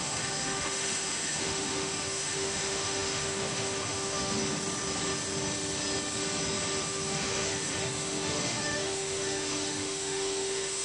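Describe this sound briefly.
Automated tunnel car wash equipment running loud and steady: motors and pumps hum under a hiss of water spray.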